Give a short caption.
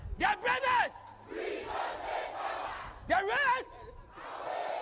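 A massed group of fire-service recruits chanting and yelling in unison.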